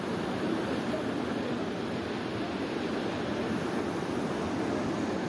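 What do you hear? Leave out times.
Fast-flowing mountain river rushing over boulders in shallow rapids.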